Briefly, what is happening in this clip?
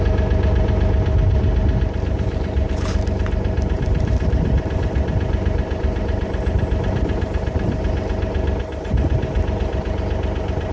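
Diesel engine idling steadily.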